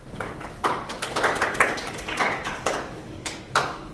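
Small audience applauding: a scattering of hand claps that starts just after the beginning and stops near the end.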